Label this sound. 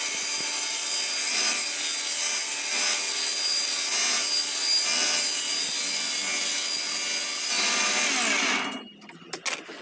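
table saw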